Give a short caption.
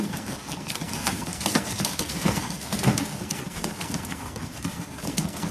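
A flock of racing pigeons cooing in repeated low warbles while they feed, with many quick, sharp ticks of beaks pecking seed off the floor.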